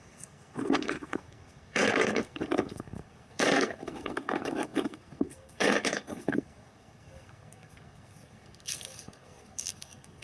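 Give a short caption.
Green almond hulls being split and peeled off the shells by hand, in about ten short rough tearing and crackling bursts with pauses between them.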